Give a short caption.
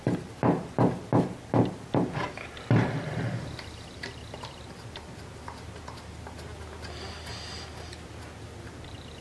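Metal parts of a Hercus lathe's cross-slide and feed-screw bracket being handled and fitted.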